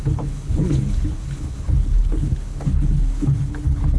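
Low, uneven rumble of water slapping against a small inflatable boat's hull at sea, with a faint steady hum underneath.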